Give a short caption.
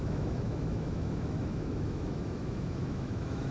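Yamaha XSR900's inline three-cylinder engine through a carbon Akrapovic exhaust, loud, pulling hard through the gears. Its pitch climbs repeatedly and drops sharply at each upshift.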